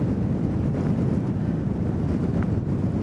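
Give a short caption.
Hurricane wind buffeting the microphone in a steady, loud low rumble, with heavy storm surf underneath.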